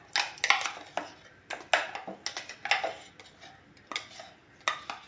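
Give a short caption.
A metal spoon scraping thick ground chutney out of a mixer-grinder jar into a steel bowl: a run of irregular scrapes, taps and clinks of the spoon against the jar and the bowl.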